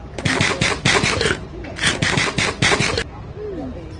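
Breathy laughter in two quick bouts of about a second each, several short puffs of breath a second.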